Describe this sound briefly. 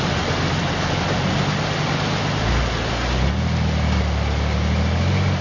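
Lifted off-road pickup's engine running at low revs as it crawls through a rushing mountain creek, its pitch rising and falling with the throttle, over the steady rush of the creek water.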